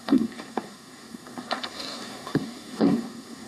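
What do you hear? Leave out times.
Plastic snap-clips of a Toshiba Satellite C55-A5311 laptop's screen bezel being pressed back into place: several sharp clicks.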